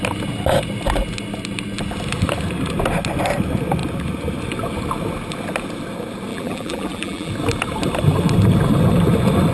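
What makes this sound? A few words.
diver bubbles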